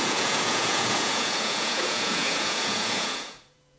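Steady white-noise hiss from a courtroom's sidebar masking system, turned on to keep a bench conference from being overheard. It cuts in suddenly and fades out after about three and a half seconds.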